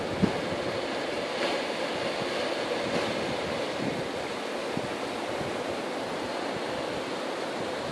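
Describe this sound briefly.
Heavy rain pouring down as a dense, steady hiss.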